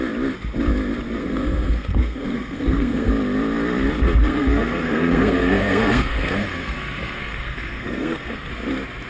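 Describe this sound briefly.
KTM 200 XC-W single-cylinder two-stroke dirt bike engine revving up and down under load.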